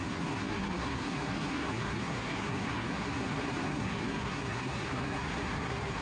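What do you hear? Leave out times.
Niagara River whitewater rapids rushing: a steady, dense wash of water noise.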